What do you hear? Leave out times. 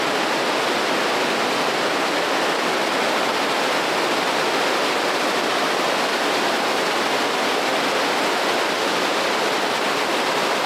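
Mountain river rushing through a rock gorge: a steady, unbroken rush of fast water.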